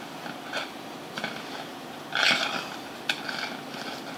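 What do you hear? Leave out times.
Kitchen knife blade scraping against a metal cake pan as it is worked around a baked cake to cut it loose.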